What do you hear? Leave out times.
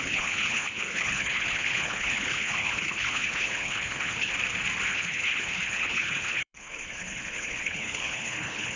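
Water from a fountain spout pouring and splashing into a garden pond, a steady rushing splash. Before it there is a lower rumble that grows louder. The sound breaks off briefly at each cut.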